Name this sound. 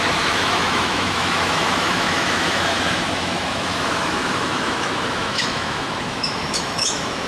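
ambience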